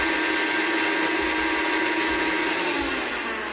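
Electric mixer grinder running at full speed, grinding broken Oreo biscuits to powder in its steel jar. About two and a half seconds in it is switched off and its motor winds down, the pitch falling as it slows.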